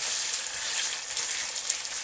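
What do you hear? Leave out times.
Chicken pieces sizzling in hot oil in a wok. The sizzle dies down.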